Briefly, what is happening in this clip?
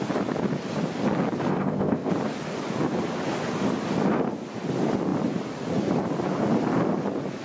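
Typhoon wind blowing in strong gusts with driving rain, buffeting the microphone.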